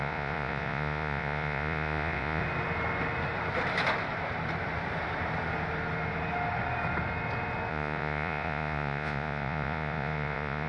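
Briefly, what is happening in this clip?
Heavy diesel machinery, a demolition excavator, running steadily with an even engine drone.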